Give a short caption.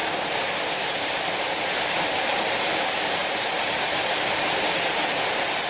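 Steady hiss of compressed-air spray guns spraying spray-chrome (silvering) chemicals onto a large form, with a faint steady hum underneath.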